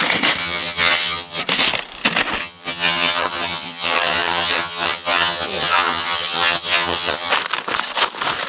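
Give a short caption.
Snowshoes crunching in packed snow, a continuous run of irregular crunching footsteps.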